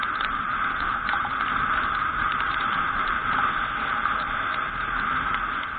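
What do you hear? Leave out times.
Suzuki Address V125G scooter riding on a wet road in rain, heard through its mounted all-weather camera.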